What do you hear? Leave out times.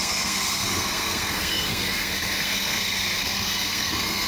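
HLB regional diesel railcars (Alstom Coradia LINT) running through the station.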